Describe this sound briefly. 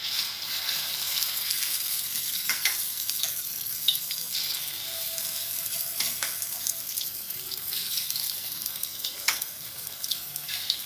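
Chicken pieces coated in cornflour and egg marinade deep-frying in hot oil in a steel wok.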